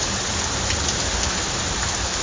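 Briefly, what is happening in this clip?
Heavy rain pouring down onto a street covered in standing water: a steady, loud hiss of downpour with a few light ticks of drops close by.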